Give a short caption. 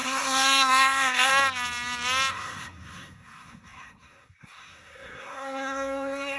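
Two-stroke snowmobile engine revving hard at high rpm in two long pushes of the throttle while the sled is worked through deep powder.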